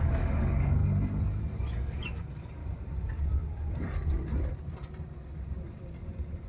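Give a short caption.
Maruti Omni's small three-cylinder petrol engine running under load, heard from inside the van's cabin.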